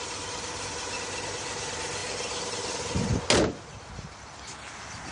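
A 1986 Chevrolet Caprice's stock 5.7-litre V8 idling low and smooth, with no knocking or ticking and a thin steady whine over the idle. About three seconds in, the hood is shut with a loud thump. The idle goes on more quietly after that.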